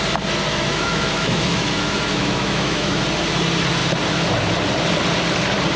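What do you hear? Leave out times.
Hyundai tracked excavator's diesel engine running steadily as it digs and swings its bucket among shoreline rocks.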